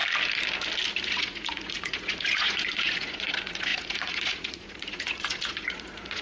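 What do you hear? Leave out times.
A hand swishing cooked shrimp and ice cubes around in a sink of ice water: irregular sloshing and splashing with small clicks.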